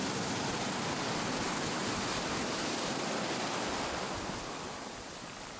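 Ocean surf: a wash of wave noise that swells in suddenly at the start and slowly eases off over the last couple of seconds.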